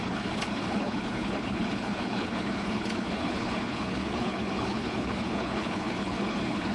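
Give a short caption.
Honda CR-V's defroster fan blowing at full blast inside the cabin, a loud, steady rush, with the car's driving noise beneath it.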